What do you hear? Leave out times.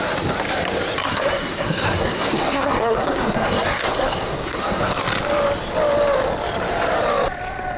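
Electric motor and gear whine of a Traxxas TRX-4 RC crawler, rising and falling in pitch as the throttle is worked, with small clicks of tyres and stones on rock.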